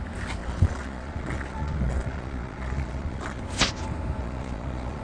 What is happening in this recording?
Soundscapes > Urban
Bus stopped 26
Where: Hervanta Keskus What: Sound of a bus stopped at a bus stop Where: At a bus stop in the evening in a cold and calm weather Method: Iphone 15 pro max voice recorder Purpose: Binary classification of sounds in an audio clip
traffic, bus, bus-stop